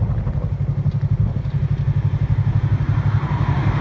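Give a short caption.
Motorcycle engine running at a steady idle with an even low pulse.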